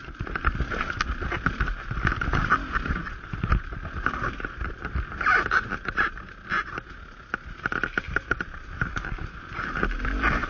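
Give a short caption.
Dirt bike engine running and revving up and down as the bike is ridden along a rough trail, with scattered knocks and thumps from the bike over the ground.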